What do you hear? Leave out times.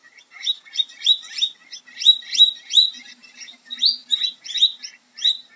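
Guinea pigs squeaking.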